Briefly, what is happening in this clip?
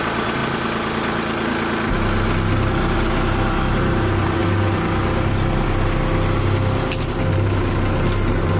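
Kubota B2261 compact tractor's three-cylinder diesel engine running steadily.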